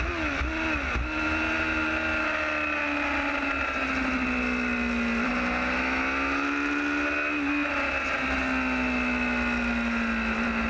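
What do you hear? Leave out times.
Race superbike engine at speed, heard from a camera mounted on the bike.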